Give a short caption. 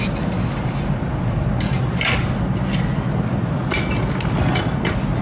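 A few light clicks and taps from small objects being handled on a cutting mat.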